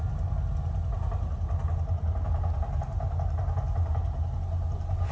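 Volcano show's deep, steady rumble effect playing between fire bursts. A hissing rush joins near the end.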